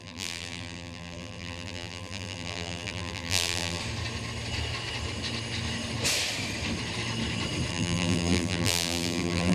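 Small steam tank locomotive moving slowly: four well-spaced exhaust chuffs, each a sharp burst of hiss, about three seconds apart over a low steady hum. It grows louder as it comes closer, with the rumble of its wheels and running gear near the end.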